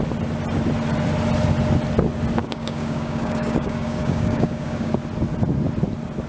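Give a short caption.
Passenger ferry's engine humming steadily underway, with wind buffeting the microphone on the open deck.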